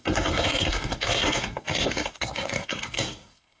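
Steady run of keystrokes on a computer keyboard, stopping about half a second before the end.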